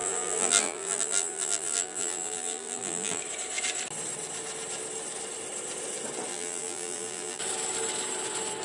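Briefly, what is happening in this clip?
Band saw running and cutting through a charred log, a steady rasping of blade on wood.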